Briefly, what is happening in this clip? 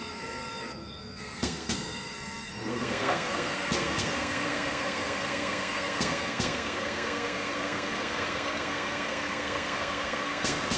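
Corghi Artiglio Master Code tyre changer running its automatic cycle, the wheel turning against the bead-breaker roller.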